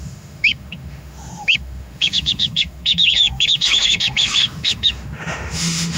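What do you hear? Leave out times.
Newly hatched Brahma chicks peeping: a few single high peeps.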